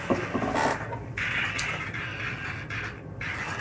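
Nylon tactical vest and pouches rustling and scraping as they are handled, in two scratchy stretches about one and a half seconds in and again near the end, with a few light clicks.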